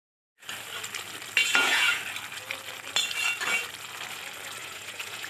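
Chicken, onion-tomato masala and yogurt sizzling as they fry in a metal pot, stirred with a metal spatula that scrapes against the pot. The sound cuts in abruptly under half a second in, and the loudest scrapes come about a second in and twice more around the middle.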